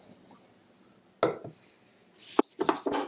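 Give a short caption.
Small cast-iron bench vise being reassembled by hand. Its steel screw, sliding handle and jaws knock and clink against each other and against a wooden bench.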